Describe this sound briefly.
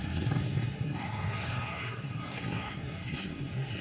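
Motorcycles running past at close range, small engines idling and pulling away.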